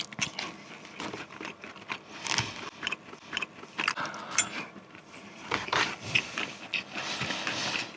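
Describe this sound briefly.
Close-up eating sounds: chewing and crunching of KFC popcorn chicken and fried Maggi noodles.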